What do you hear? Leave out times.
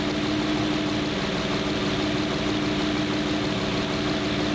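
Infiniti EX35's low-mileage 3.5-litre VQ V6 (about 17,000 miles) idling steadily under the open hood.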